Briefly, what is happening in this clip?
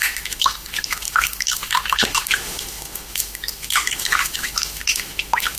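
Fingers dabbling in water in a hand-held ceramic bowl close to the microphone: irregular drips and small splashes coming in clusters.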